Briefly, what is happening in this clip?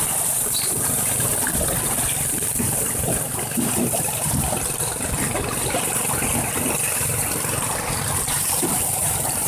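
Wind rumbling on the microphone and water rushing along a sailboat's hull.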